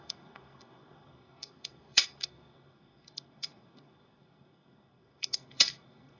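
Self-adjusting wire stripper worked twice on EL wire, each squeeze a few light clicks and then a sharp snap as the jaws clamp, cut and pull the insulation off.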